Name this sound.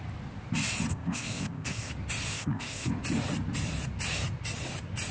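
spray can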